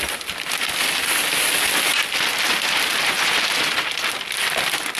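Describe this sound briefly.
Dozens of bookmark pouches in plastic poly bags crinkling and sliding over one another as they are tipped out of a large plastic shipping bag onto a table: a continuous rustle with many small clicks.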